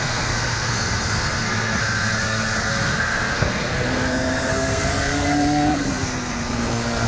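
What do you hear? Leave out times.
Single-cylinder 125cc two-stroke Rotax kart engine at racing speed.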